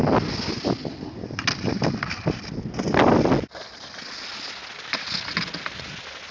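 Wind buffeting a cell-phone microphone, a loud rough rush with a few sharp crackles, dropping suddenly about three and a half seconds in to a quieter steady rush.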